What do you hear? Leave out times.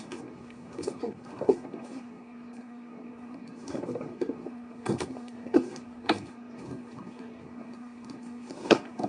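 Kittens playing on and in cardboard boxes: scattered light taps, scratches and knocks of paws and bodies against the cardboard and floor.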